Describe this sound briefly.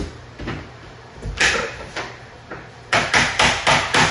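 Vinyl floor planks being tapped down into place: a few single knocks.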